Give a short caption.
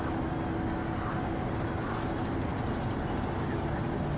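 Rába D10 six-cylinder diesel of an Ikarus 256.50 bus running under way, heard from inside with road and cabin rumble. It keeps a steady droning note that climbs slowly as the bus gathers speed.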